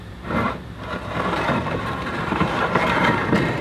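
A ripped Versetta Stone faux-stone panel scraping and rubbing as it is slid and pressed into place in the top row, starting about half a second in, over a steady low hum.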